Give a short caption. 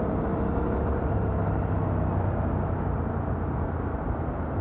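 A Yamaha MT-07's 689 cc parallel-twin engine with its stock exhaust, running steadily on the move over wind and road rumble.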